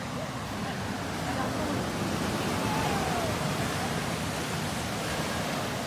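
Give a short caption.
Ocean surf breaking on a sandy beach.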